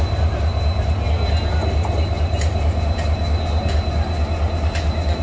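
Passenger train running: a steady low rumble with a few sharp clicks scattered through it.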